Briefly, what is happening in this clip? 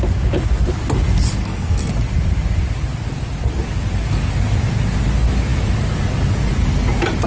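Socket ratchet clicking as a bolt is backed out.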